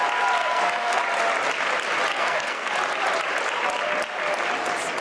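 Audience applauding, dense clapping with a few voices calling out over it, easing off slightly near the end.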